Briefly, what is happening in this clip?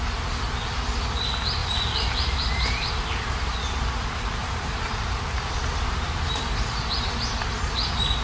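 Steady rain hiss with birds chirping now and then.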